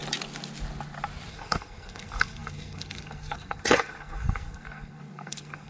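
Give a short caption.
Live yabbies being handled in a wet wire-mesh drop net: scattered wet clicks, scrapes and rustles of shells and mesh, with a few sharper knocks.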